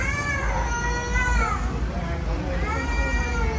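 A young child crying in two long, wailing cries, each rising and then falling in pitch; the second begins a little before the end.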